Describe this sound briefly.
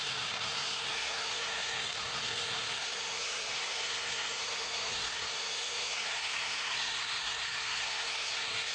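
Corded electric drill used as an improvised grass trimmer, its motor running continuously at speed with a steady whine that wavers slightly in pitch as it cuts through grass and weeds.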